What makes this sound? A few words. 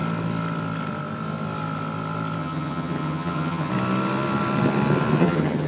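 ATV engine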